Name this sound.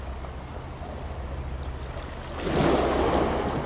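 waves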